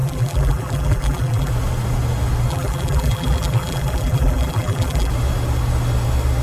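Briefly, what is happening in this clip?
Boeing 727-100F flight deck in the climb: a steady, loud cockpit drone of airflow and engines, heaviest in a deep low rumble, with a faint high-pitched whine running through it.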